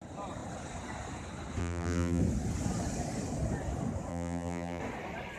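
Sea surf breaking and washing up the beach, a steady rush that swells louder about one and a half seconds in.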